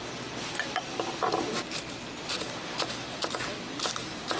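Knife chopping sundae on a wooden cutting board: irregular sharp knocks, some in quick runs of two or three.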